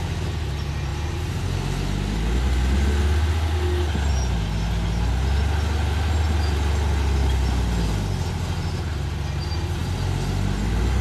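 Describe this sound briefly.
Engine of a small construction machine running loud and low, its speed dipping and picking up again several times.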